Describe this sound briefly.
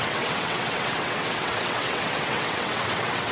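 Heavy rain pouring down steadily, splashing on a concrete yard and corrugated metal sheets, a constant even hiss with no let-up.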